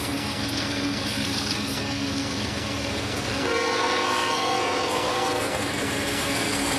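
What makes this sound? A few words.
freight train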